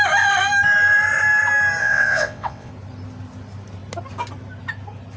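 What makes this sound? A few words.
rooster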